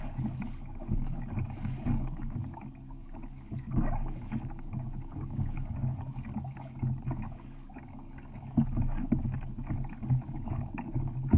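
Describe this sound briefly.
Water sloshing and slapping against a kayak hull, muffled, with wind buffeting the microphone; the noise swells and dips unevenly and is dotted with irregular small knocks.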